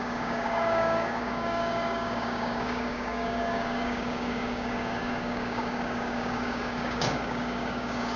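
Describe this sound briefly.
John Deere 2038R compact tractor's diesel engine running steadily with a constant whine while the front loader works the bucket against a stump.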